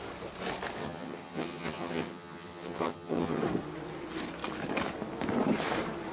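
Rustling and crackling of bramble stems and leaves pushed aside, with footsteps through the undergrowth; irregular, louder about halfway through and again near the end.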